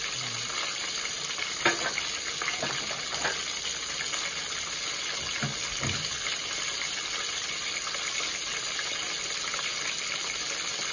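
Whole boiled doves frying in oil in a pot, a steady sizzle with a few crackles and pops, as they brown after boiling.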